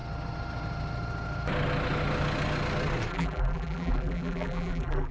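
Tractor engine running while pulling a potato ridge former through dry soil. The sound changes abruptly about one and a half seconds in to a louder hiss, and after a sharp knock about four and a half seconds in it turns quieter and steadier.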